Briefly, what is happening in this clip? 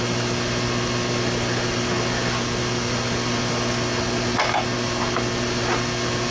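HHO electrolysis cell with 304 stainless steel plates in baking-soda water, running at about 20 amps and fizzing steadily as it gives off gas, foaming up the jar. A steady electrical hum runs under it, with scattered small clicks and pops.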